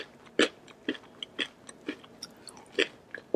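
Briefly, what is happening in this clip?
Close-miked eating sounds.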